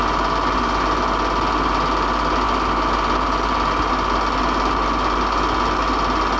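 8mm film projector running: a steady mechanical whir with a fast, even flutter over a low hum.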